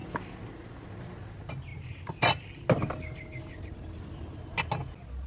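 Kitchen handling sounds: a handful of sharp knocks and clinks from a cleaver and vegetables being handled, with a quick cluster of clinks near the end as vegetables go into a steel bowl, over a low steady rumble.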